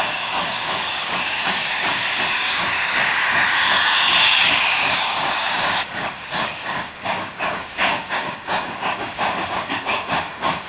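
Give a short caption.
Two narrow-gauge Mikado steam locomotives, a K-37 leading a K-36, climbing a grade.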